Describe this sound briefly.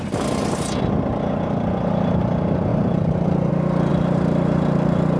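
Small gas engine on a Monroe tailgate spreader (Briggs & Stratton 10.5 HP) running steadily to drive the spreader.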